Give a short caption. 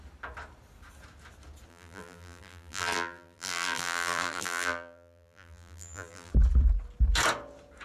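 Air tool on a hose run in three short, loud bursts against the steel chassis.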